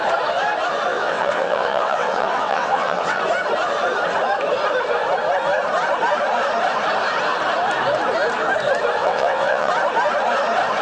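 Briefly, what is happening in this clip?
Sitcom studio audience laughing, one long unbroken wave of many people's laughter.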